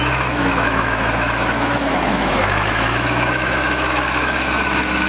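Zetor 7745 tractor's diesel engine running under load as the tractor drives through deep mud, its note shifting briefly about one and a half to two and a half seconds in.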